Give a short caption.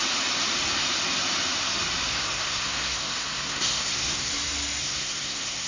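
Compressed natural gas hissing out under high pressure through the manually opened valve on a DAVY MF-50 CNG compressor's outlet panel.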